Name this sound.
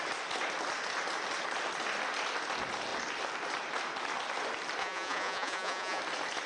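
audience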